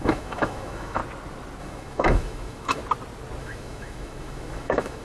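A handful of short, sharp clicks and knocks inside a parked car's cabin, the loudest about two seconds in and another near the end.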